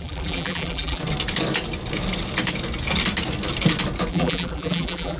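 Trek 8.2 DS bicycle drivetrain turned by hand in a work stand: the chain ticks and clatters over the rear sprockets and derailleur pulleys, with shifter and derailleur clicks, in a string of irregular clicks. It is a shifting check after the rear derailleur's low limit screw was backed out so the chain can climb into the low gear.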